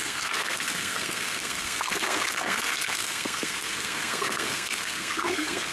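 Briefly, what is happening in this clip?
Shallow river water flowing, with bouts of splashing in the shallows that come and go several times.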